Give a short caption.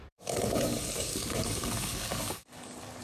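Food sizzling in hot pans across three short cooking shots with abrupt cuts between them. First, egg batter is poured onto a hot cast iron tawa.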